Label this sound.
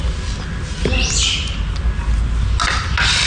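monkey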